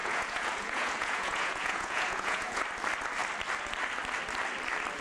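Audience applauding: many hands clapping in a steady, dense stream.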